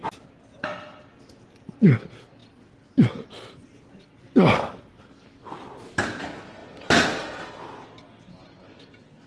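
A man grunting with effort through the last reps of a heavy cable chest press: three short, forceful grunts that drop sharply in pitch, about a second or so apart, then two heavy breaths out as the set ends.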